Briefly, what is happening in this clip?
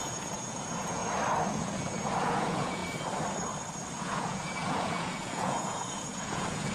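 Military transport helicopter running low overhead.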